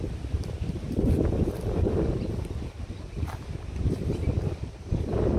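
Wind buffeting the microphone in gusts, swelling about a second in and again near the end.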